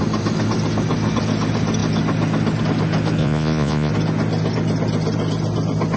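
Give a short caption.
2000 Caterpillar D5M LGP crawler dozer driving past, its diesel engine running steadily under the rapid clatter of its steel tracks.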